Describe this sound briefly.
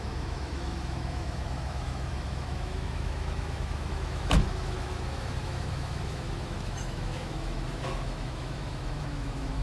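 A vehicle engine idling steadily with a low, even rumble, broken by a few sharp clicks or knocks.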